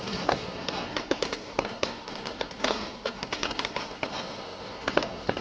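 Footsteps of several armoured soldiers walking out over a stone floor, with irregular clinks and taps of their metal armour, a few sharp ones each second.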